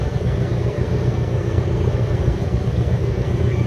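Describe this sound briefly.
Steady low mechanical rumble with a constant low hum.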